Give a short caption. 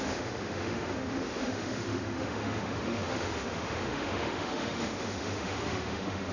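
Double-stack intermodal container cars rolling past at close range: steel wheels running on the rails with a loud, steady rumble.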